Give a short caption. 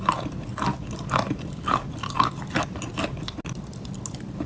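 Close-up mouth sounds of biting and chewing.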